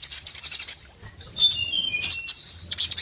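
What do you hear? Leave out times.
Male olive-backed sunbird singing hard.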